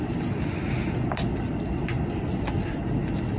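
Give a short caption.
Plastic peritoneal-dialysis drain bags and their tubing being handled: a few faint rustles and soft clicks.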